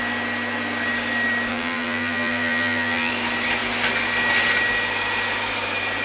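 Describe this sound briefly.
Robot vacuum cleaner starting up in auto mode.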